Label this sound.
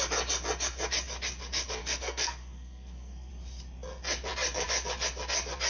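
rasp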